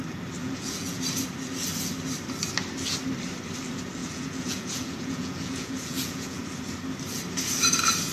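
Steady low machine hum under light taps and scrapes of a small frying pan being tipped and scraped over salmon fillets. Near the end the pan gives a short ringing clink.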